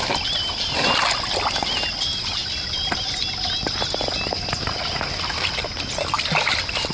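Shallow water trickling through a small field channel, with splashes and knocks as hands work a woven bamboo fish trap into the flow. A steady high-pitched tone and warbling chirps run in the background, the chirps fading about halfway through.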